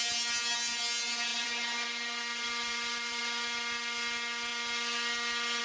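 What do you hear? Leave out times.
Zeusaphone ZX-160 singing Tesla coil discharging.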